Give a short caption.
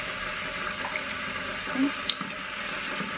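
Electric kettle heating water, a steady hiss.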